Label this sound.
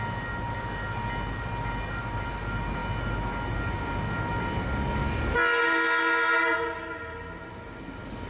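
train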